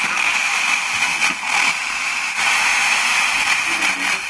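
Static hiss from a Trevi 12-band portable radio as its tuning wheel is turned by hand across the FM band between stations. The hiss is steady, with several short crackles as the dial passes through signals.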